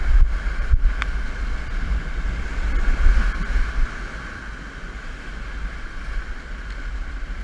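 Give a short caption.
Whitewater rapids rushing steadily around a kayak, with low rumbling surges as the boat pushes through the waves.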